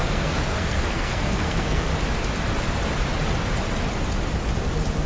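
Recorded rain: a steady, even hiss of rain falling on a surface, used as the audible cover track for a subliminal.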